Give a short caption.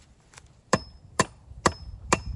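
Back of a steel hatchet hammering a nail into a willow pole.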